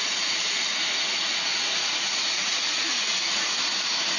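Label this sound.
steam locomotive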